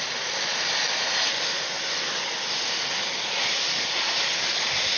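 White wine sizzling and simmering in a hot stainless steel skillet of mushrooms, onion and sun-dried tomatoes as the pan is deglazed: a steady hiss that swells slightly a little over a second in.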